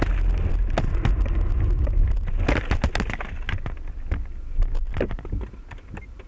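A car collision heard from the dashcam inside the car: a heavy low rumble with repeated clattering knocks and bangs as the camera is knocked loose. It cuts off sharply near the end.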